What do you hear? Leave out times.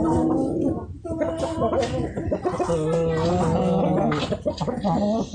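A flock of light Brahma chickens clucking.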